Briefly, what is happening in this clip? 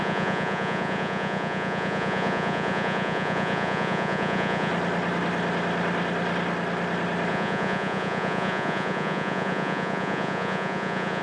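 Kubota L2501 tractor's three-cylinder diesel engine idling steadily.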